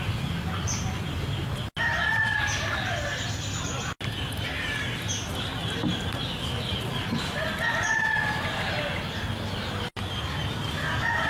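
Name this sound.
rooster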